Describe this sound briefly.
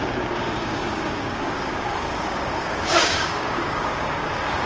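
Steady vehicle rumble at a railroad grade crossing, with a faint high ding repeating at even spacing from the crossing signals.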